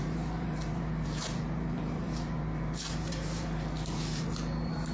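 Lace and other items being handled on a table: a few brief, soft rustles and clicks, the clearest about three seconds in, over a steady low hum.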